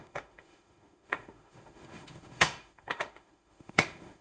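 Hard plastic Makita tool case being packed and shut: a string of sharp clicks and knocks as the lid and catches snap closed, the loudest about two and a half and four seconds in.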